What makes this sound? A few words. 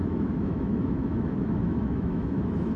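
hammer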